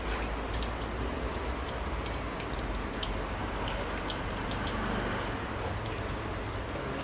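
Marinated chicken pieces deep-frying in hot oil in a wok: a steady sizzle with many small crackles and pops, over a low hum.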